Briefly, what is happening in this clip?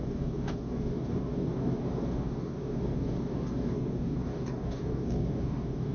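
Boeing B-17's Wright R-1820 Cyclone radial engines running steadily, heard from inside the fuselage as a loud, even rumble.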